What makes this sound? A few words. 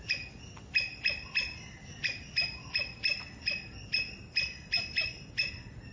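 squirrel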